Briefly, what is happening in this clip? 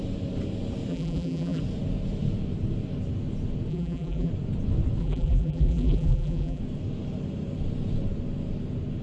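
Kobelco hydraulic excavator's diesel engine running steadily under load, heard from the operator's cab, as it digs sand and swings to load a dump truck.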